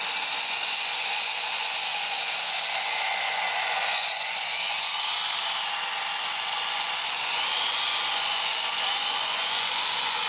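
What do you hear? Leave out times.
Extreme 350X small electric RC helicopter in flight: its electric motor and coaxial rotors whine steadily, with the whine's pitch wavering up and down.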